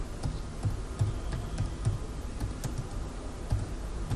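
Typing on a computer keyboard: faint, irregularly spaced keystrokes as a short name is typed in.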